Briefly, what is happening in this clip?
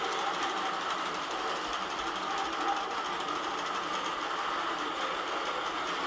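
Longarm quilting machine running and stitching through a quilt, a steady, fast mechanical rattle of the needle.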